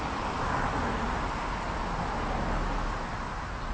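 Street traffic going by: a steady noise of tyres and engines that swells in the middle and eases off, with a faint high whine near the end.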